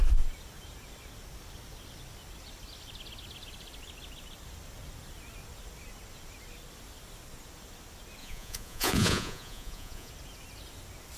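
One sharp snap about eight and a half seconds in as a 74-pound Mathews V3 compound bow is shot, sending a 585-grain arrow into a paper target, with a small tick just before it. Before the shot there is only faint outdoor background.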